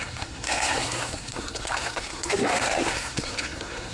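Hooked bass splashing in shallow water as it is fought toward the bank, a run of sharp splashes through the middle.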